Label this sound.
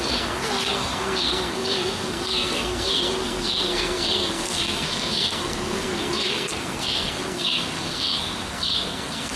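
honeybees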